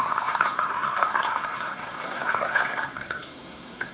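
A thin stream of a brown, milky drink poured from a small pot into a ceramic mug, a steady trickling splash as the mug fills, stopping about three seconds in.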